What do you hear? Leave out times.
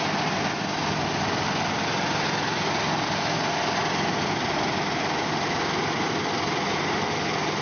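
Haybuster IG-11 tub grinder running steadily at working speed: its 300-hp John Deere six-cylinder diesel engine and hammermill make a loud, even machine noise with a constant hum.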